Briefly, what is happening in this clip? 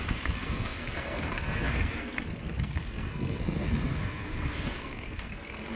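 Mountain bike descending a dry dirt singletrack, heard through a helmet-mounted camera: wind buffeting the microphone as a heavy rumble, with tyre noise on dirt and short knocks and rattles from the bike over rough ground.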